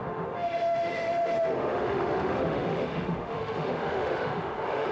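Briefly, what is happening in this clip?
A train passing at speed.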